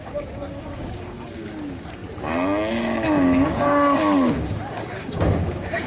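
A cow gives one long, wavering moo lasting about two seconds, starting about two seconds in. A single sharp knock follows near the end.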